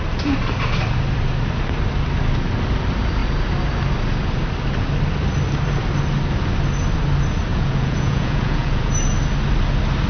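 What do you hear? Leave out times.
Steady city street traffic, with the low hum of a heavy vehicle's engine running close by.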